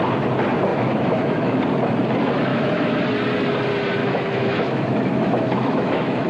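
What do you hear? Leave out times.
Passenger train in motion: a steady rumble with the clatter of wheels on the rails.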